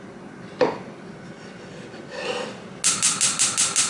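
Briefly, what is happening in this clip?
A few knife cuts through mushrooms onto a wooden cutting board.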